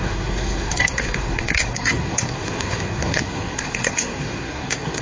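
Small diecast model van being taken apart by hand: a small screwdriver working in its screws, then the metal base and plastic body pulled apart, giving irregular light clicks and scrapes from about a second in.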